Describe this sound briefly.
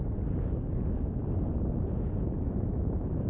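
Steady wind buffeting the microphone of a camera on a sailing yacht under way, over the rush of water along the hull as she sails.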